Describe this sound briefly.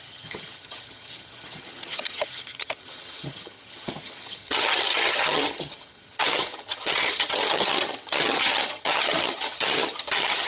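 Wesco leather boots stomping on an old 1980s word processor, crushing it: repeated hard impacts with the clatter of breaking plastic casing and loose parts.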